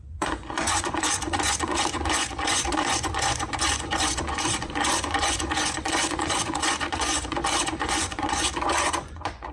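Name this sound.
ratchet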